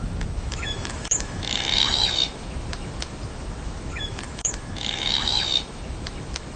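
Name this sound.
cockatoo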